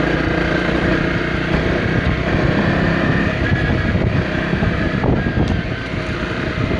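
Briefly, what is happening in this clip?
Honda CRF250 Rally's single-cylinder engine running under way, its pitch rising and falling with the throttle. Occasional knocks from the bike going over bumps in the trail.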